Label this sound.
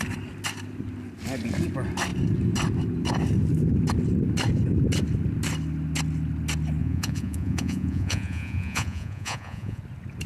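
stick in gravel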